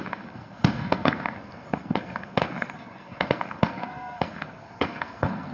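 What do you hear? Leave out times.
Aerial firework shells bursting, each a sharp bang with a trailing rumble.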